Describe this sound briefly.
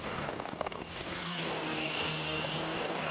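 FPV drone's electric motors and propellers whining steadily on the onboard camera, over a broad rush of wind and prop wash.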